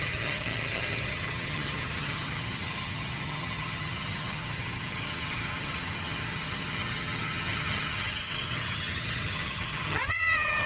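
Small helicopter running on the ground, its engine and rotor making a loud, steady drone. About ten seconds in, a high-pitched voice calls out over it in a rising, wavering tone.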